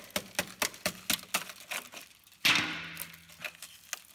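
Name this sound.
metal panel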